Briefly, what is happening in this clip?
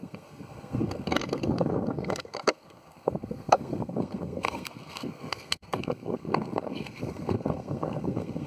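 Wind buffeting the microphone in uneven gusts, with a few sharp clicks scattered through it.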